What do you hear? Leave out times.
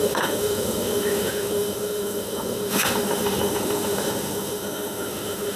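A metal utensil clinking and scraping against a ceramic bowl while stirring garlic butter with parsley: scattered sharp clicks in small clusters with pauses between, over a steady low hum.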